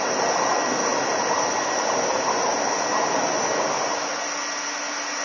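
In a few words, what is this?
electric appliance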